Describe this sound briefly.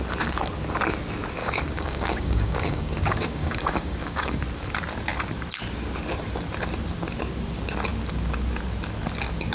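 Chewing a mouthful of sushi roll: a run of soft, wet mouth clicks and smacks.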